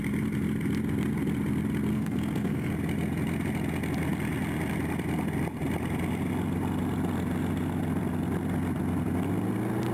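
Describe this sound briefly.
Messerschmitt Bf 109E's Daimler-Benz inverted V12 running at taxi power.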